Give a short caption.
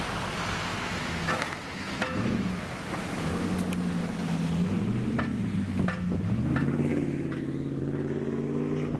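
Road traffic on a wet, slushy street: tyre hiss and vehicle engines.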